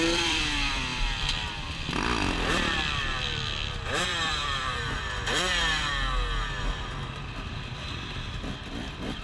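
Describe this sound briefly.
Dirt bike engines running at idle, blipped up and down several times.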